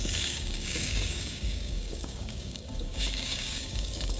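Thick ribeye steak sizzling on hot grill grates over charcoal in a Weber kettle, a steady crackling hiss. This is the high-heat sear stage of a reverse sear, with the steak close to done.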